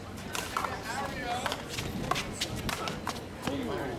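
One-wall handball rally: a small rubber ball smacked by gloved hands, hitting a concrete wall and bouncing on the concrete court, giving about ten sharp, irregular slaps.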